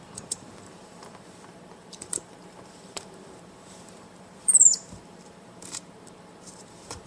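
Baby cinnamon capuchin monkey giving one short, very high squeak that falls slightly in pitch, about five seconds in. Faint scattered taps come and go around it.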